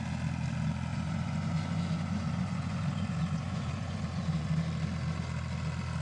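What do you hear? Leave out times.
Ford/New Holland 3930 tractor's 3.3-litre three-cylinder diesel engine running steadily under load while pulling a rotary cutter through grass. A higher whine drifts slowly in pitch above the engine note.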